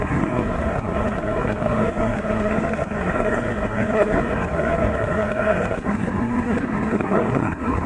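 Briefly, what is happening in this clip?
Honda CB600F Hornet's inline-four engine running at highway speed, heard from on the bike over wind and road noise.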